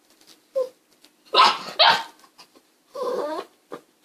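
Miniature pinscher barking twice in quick succession, about one and a half seconds in, followed near the end by a shorter wavering whine.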